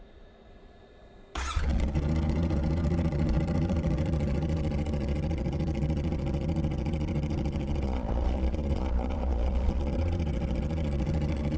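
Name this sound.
motorcycle engine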